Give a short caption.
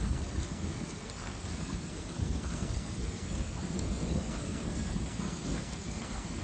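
Heavy rain falling steadily in a thunderstorm, with low thunder rumbling, swelling and fading several times.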